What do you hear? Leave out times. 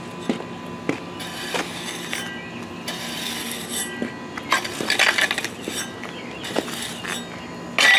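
Metal garden hoe scraping and raking loose bagged blacktop patch over concrete and gravel, gritty scrapes with sharp clinks of the blade against stones.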